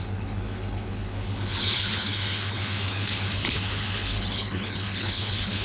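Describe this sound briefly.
Compressed air hissing out of a Cricket-style PCP air-rifle regulator as the pressure side of its test cup is unscrewed to bleed it down.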